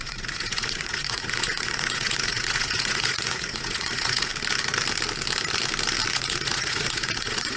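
Dice rattling inside the clear plastic dome of an electric dice shaker, a fast, steady clatter throughout.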